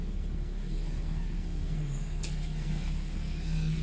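Car engine running at low speed, heard from inside the cabin as a steady low hum. A short, sharp hiss comes about two and a half seconds in.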